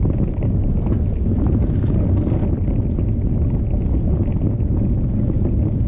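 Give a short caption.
Steady wind rush over the microphone of a camera riding on a moving mountain bike, mixed with tyre noise and small rattles from the dirt road.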